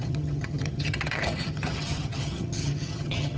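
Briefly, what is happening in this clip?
Pages of a hardcover picture book being handled and turned: soft paper rustles and small clicks.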